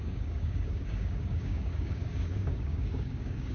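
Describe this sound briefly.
Hindustan Ambassador car being driven: a steady low engine and road rumble with wind noise.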